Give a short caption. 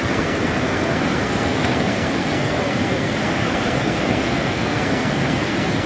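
Steady, even rush of a fast, swollen, muddy river in flood.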